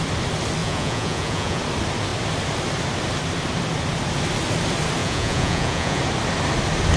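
Hurricane wind and driving rain rushing steadily, with wind buffeting the microphone; the gusts swell a little about six and a half seconds in.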